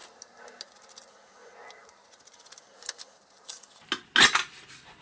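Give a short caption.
Sheet-metal instrument case being handled and slid off its chassis: light metal clicks and taps.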